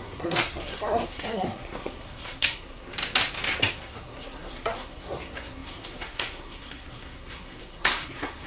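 West Highland White Terrier puppies playing on a wooden floor: scattered sharp clicks and knocks of paws and claws, with soft puppy vocalizing about a half to one and a half seconds in.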